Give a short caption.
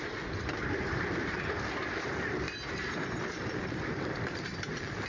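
Steady rumbling roar of burning, wrecked cars just after a car bomb blast, with no single bang.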